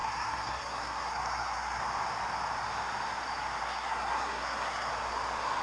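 Steady outdoor background of insects calling, with an even hiss underneath and no sudden sounds.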